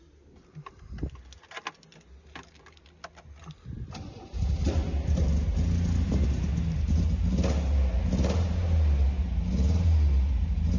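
Keys clicking and rattling at the ignition of a 1977 MGB, then its 1.8-litre B-series four-cylinder engine starts about four seconds in and runs cold and a little lumpy, its revs rising and falling several times. An exhaust blow from the back is audible, though it might just be a few misfires.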